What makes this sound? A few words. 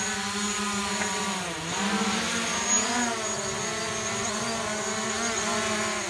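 drone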